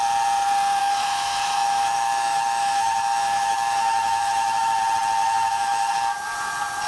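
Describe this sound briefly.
Homemade metal lathe turning a steel spindle shaft with the cutting tool taking a cut: a steady high-pitched whine over a hiss of cutting.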